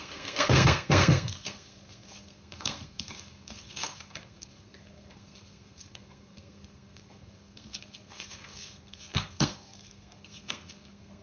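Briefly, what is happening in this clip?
Paper and card being handled at a craft desk.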